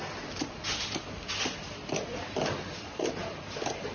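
Hand-held high-voltage tester probes clicking against the terminals of plastic RCCB circuit breakers packed in a crate, a sharp tap about every half second, over steady factory background noise.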